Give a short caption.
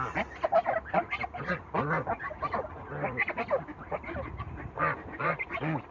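A flock of young African geese honking: many short calls, often overlapping, following one another in quick succession.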